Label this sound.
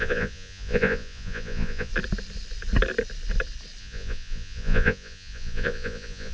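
footsteps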